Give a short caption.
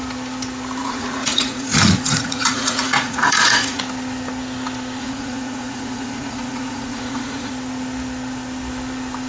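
Small clicks and taps of tools and wires being handled during bench work on an amplifier's power switch.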